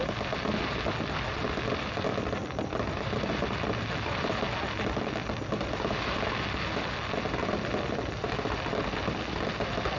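Aerial fireworks barrage: many shells launching and bursting in quick succession, a dense, continuous crackling and popping with no pause.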